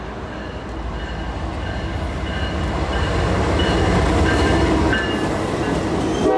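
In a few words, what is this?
freight train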